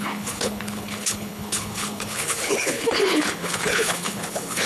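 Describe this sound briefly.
A volleyball being knocked about outdoors.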